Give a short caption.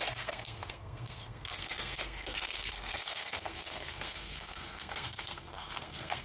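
Clear plastic cello packaging of a sheet of chipboard stickers being opened and handled.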